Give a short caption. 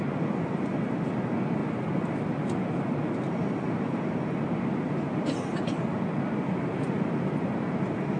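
Airliner cabin noise at cruising altitude: the steady, even rush of the jet engines and airflow past the fuselage, with a few faint clicks.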